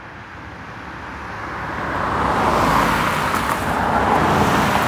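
A car driving past on the road, mostly tyre noise, growing louder over the first three seconds and staying loud until near the end.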